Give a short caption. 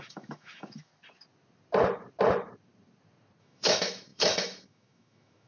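Darts striking a dartboard.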